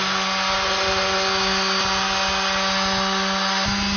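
Handheld cordless power saw running steadily as it cuts plywood, a held motor note over a rasping noise. It gets louder about four seconds in.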